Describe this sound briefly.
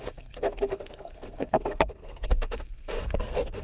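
Water heard through a waterproof action-camera housing.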